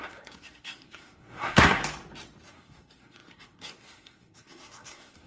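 A sheet of white printer paper being creased and smoothed flat on a desk with the fingers: short rubbing, scraping strokes. One louder thump comes a little over one and a half seconds in.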